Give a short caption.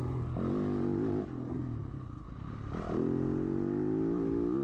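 Yamaha YZ450 dirt bike's four-stroke single-cylinder engine running hard, its pitch rising and falling repeatedly as the throttle is opened and closed.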